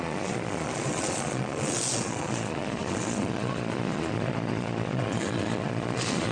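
Subway train rumble echoing in an underground station, a steady low drone that slowly grows louder as a train approaches, with a couple of brief rubbing hisses over it.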